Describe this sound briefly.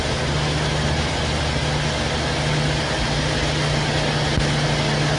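A steady low hum that swells and fades slightly.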